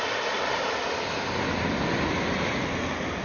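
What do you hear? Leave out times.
Ocean surf breaking on a rocky shoreline.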